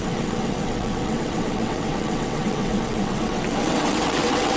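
Turbocharged Subaru EJ20 flat-four engine idling steadily at an even pitch while its idle is being tuned, the mixture reading slightly lean of target. Near the end a rushing noise swells up over the idle.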